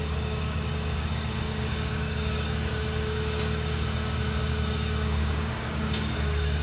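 Hitachi ZX670LCR-3 long-reach excavator's Isuzu diesel engine running steadily under hydraulic load as the boom and stick are lowered, with a steady whine above the engine note. Two sharp clicks come about two and a half seconds apart, and the engine sound dips briefly about five and a half seconds in.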